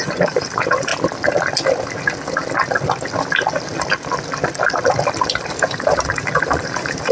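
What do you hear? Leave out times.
Pot of soup stock boiling: faint, irregular bubbling with small pops throughout.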